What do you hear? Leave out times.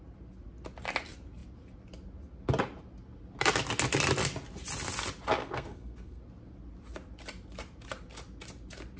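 A deck of oracle cards being shuffled by hand in several rustling bursts.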